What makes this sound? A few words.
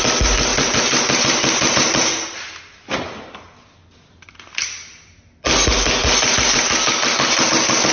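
airsoft pistol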